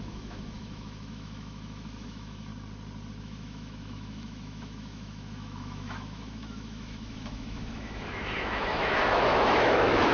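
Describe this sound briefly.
JCB 3DX backhoe loader's diesel engine running steadily.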